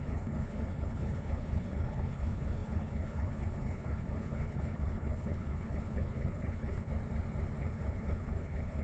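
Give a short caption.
Diesel locomotive engine idling steadily with an even, low throb.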